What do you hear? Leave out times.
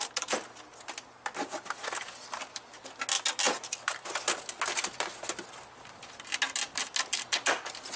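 Plastic packing straps on a cardboard shipping box being cut and pulled loose: irregular bursts of sharp clicks, snaps and rustling as the straps come free and scrape against the cardboard.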